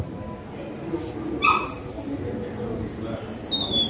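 Cuban bullfinch (negrito) singing: a short burst of notes a little over a second in, then one long high whistle gliding slowly down in pitch.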